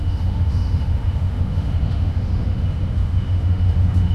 Paseo 21 de Mayo, Valparaíso, Chile - harbour ambience from above
Valparaiso, near elevator at Artilleria, harbor ambience heard from above
(Sony PCM D50, DPA4060)
Región de Valparaíso, Chile, 24 November, 11:05